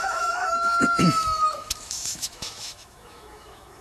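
A rooster crowing once: one long held call of about a second and a half that dips in pitch as it ends, followed by a few soft rustles.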